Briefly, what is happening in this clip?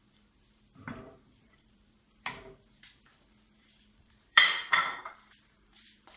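Peeled potato chunks are dropped one at a time from a ceramic dish into a metal cooking pot full of cut tomatoes, making about five separate knocks and clinks.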